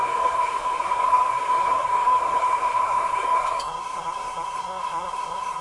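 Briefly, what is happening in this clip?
A handheld CB radio's receiver plays a steady 1 kHz test tone from its speaker, the modulation of the signal generator's test signal used for a SINAD reading.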